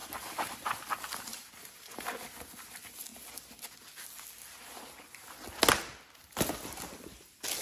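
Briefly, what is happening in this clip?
Handling noise from a rolled, plastic-wrapped canvas and its paper backing being unrolled and lifted.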